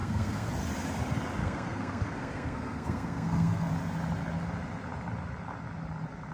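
A motor vehicle running nearby: engine hum and road noise, fading away over the last couple of seconds.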